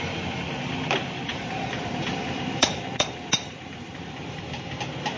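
Sharp metallic clinks from a steel mug and spoon being handled over a steel tray: a faint one about half a second in, then three quick ones a little past halfway, over steady background noise.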